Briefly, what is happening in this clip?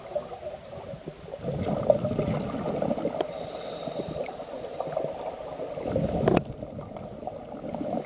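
Underwater audio of scuba divers breathing through their regulators.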